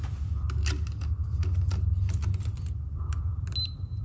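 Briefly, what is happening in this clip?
Hex-bit torque screwdriver tightening the gas block's set screw: scattered small metal clicks and ticks over a steady low hum.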